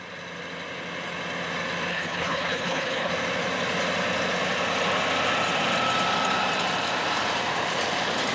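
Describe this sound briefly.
John Deere 8850's 15.7-litre turbocharged V8 diesel running steadily under load while pulling a 50-foot McFarlane harrow.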